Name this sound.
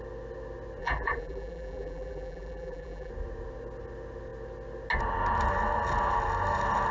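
welding arc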